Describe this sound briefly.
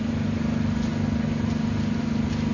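An engine running steadily with a low, even drone.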